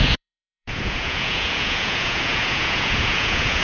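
Steady rushing hiss of a waterfall, falling water splashing down a rock face. Shortly after the start the sound drops out completely for about half a second, then the rushing resumes.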